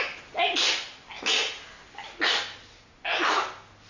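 A series of about five short, noisy puffs of breath close to the microphone, roughly one a second, each starting sharply and fading quickly.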